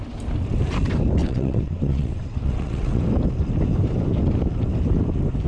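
Wind buffeting the microphone over the rumble and rattle of a mountain bike rolling fast down a dirt trail, with a few sharp clicks around a second in.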